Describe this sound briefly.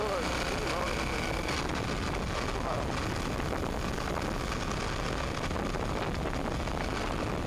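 Steady, loud rumble of the motor vehicle carrying the camera, mixed with wind buffeting the microphone as it follows the racing sulkies at speed.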